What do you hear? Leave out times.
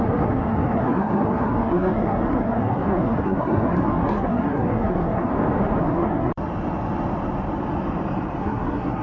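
Steady cabin noise of a Boeing 777 in flight: a constant rush of jet engine and air-conditioning noise.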